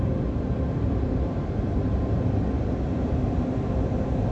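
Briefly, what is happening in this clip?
Air blowers of a touch-free automatic car wash running steadily at the blow-dry stage, a deep steady rush with a faint hum.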